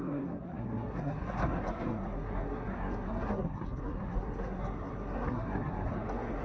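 Mercedes-Benz 608 D truck's diesel engine running under way, heard from inside the cab with steady road noise. The engine note changes about half a second in.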